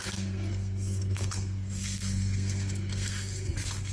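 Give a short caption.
Magic: The Gathering trading cards handled and sorted by hand: a run of quick slides, taps and crinkly rustles of card stock and plastic sleeves, over a steady low hum.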